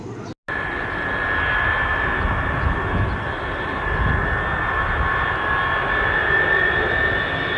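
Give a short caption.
Lockheed C-5 Galaxy on landing approach passing low overhead.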